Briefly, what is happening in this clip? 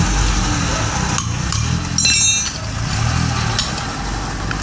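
Wrenches and metal brake-booster parts clinking, scraping and being set down on a concrete floor during a strip-down, over a steady low rumble.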